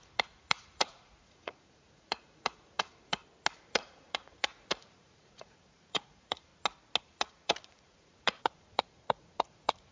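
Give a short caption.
A hatchet trimming blocks of shortleaf pine.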